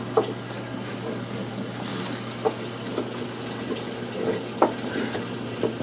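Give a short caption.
Steady water flow in a reef aquarium's sump under the tank, with a steady low hum and scattered light knocks and clicks as equipment and wires are handled inside the wooden cabinet.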